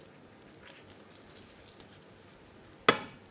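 A spatula pressing soaked toast crumbs in a glass bowl, with a few faint clicks, then one sharp clink on the glass bowl about three seconds in that rings briefly.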